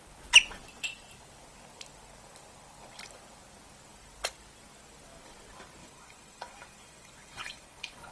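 Australian ringneck (twenty-eight) parrot bathing in a shallow bird bath: scattered short splashes and drips, the loudest about half a second in, with a few more near the end.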